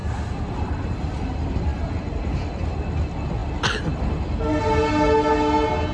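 Passenger train coaches rolling slowly out of the station with a steady low rumble, a single sharp clank about three and a half seconds in. Near the end a train horn sounds once, a steady tone lasting just over a second.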